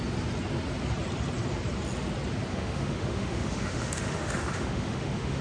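Steady low rush of river current flowing below a dam.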